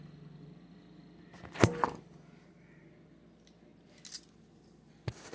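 A few sharp knocks and clicks, the loudest a close pair about two seconds in and smaller ones later, over a faint low hum.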